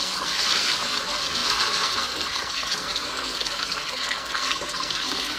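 Water pouring steadily from a tipped plastic bucket into a plastic Igloo cooler, about two gallons filling the cooler as a minnow bait tank.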